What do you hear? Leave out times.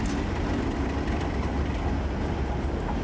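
A train of passenger coaches rolling slowly past, the wheels clicking over rail joints and pointwork, with a diesel locomotive's engine running steadily beneath.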